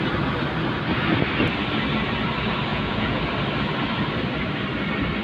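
Steady road and traffic noise from a car driving in city traffic, heard from inside the cabin: an even rushing rumble with no distinct events.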